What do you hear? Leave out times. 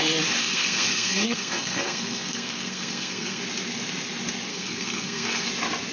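Pumpkin curry sizzling in a hot pan as a spoon stirs and scrapes through it.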